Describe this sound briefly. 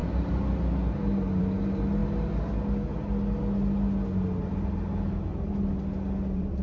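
Mercedes-Benz O500LE city bus engine and drivetrain running as the bus drives, heard from inside the cabin.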